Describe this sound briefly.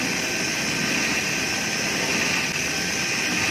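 Cordless drill's keyless chuck clicking and ratcheting as it is tightened on a rivet's steel stem.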